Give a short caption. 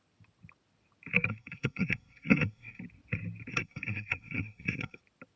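Waterproof camera housing being moved underwater.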